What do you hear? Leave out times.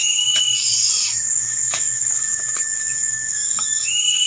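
Forest insects buzzing in a steady high drone.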